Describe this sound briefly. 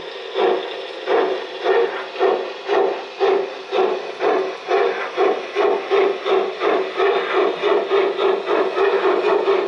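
Brinkmann sound module in a gauge 1 model of a DB class 58 steam locomotive, playing steam exhaust chuffs through its loudspeaker as the locomotive starts off.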